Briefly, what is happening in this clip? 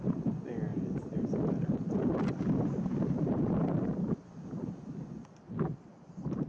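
Wind buffeting the microphone.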